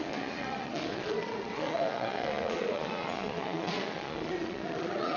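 Indistinct voices and chatter in a large store hall, with scattered clicks and knocks from footsteps and a rolling wire shopping cart.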